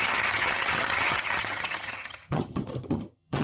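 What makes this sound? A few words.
sound effects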